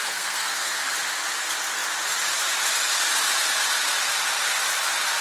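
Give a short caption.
Lionel electric toy train running on its track.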